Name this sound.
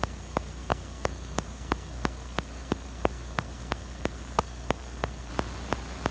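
electrical hum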